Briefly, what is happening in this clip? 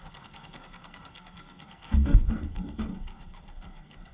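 3D-printed commutator-triggered IGBT pulse motor running with a rapid pulsing whine that slowly falls in pitch and fades as it slows down, its capacitor supply running down.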